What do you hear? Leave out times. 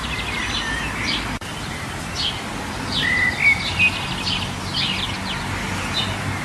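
Small birds chirping and twittering over and over, faintly, over a low steady hum.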